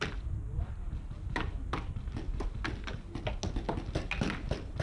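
Paintball markers firing and paintballs smacking, a scattered run of sharp pops and knocks at an irregular pace, over a low wind rumble on the microphone.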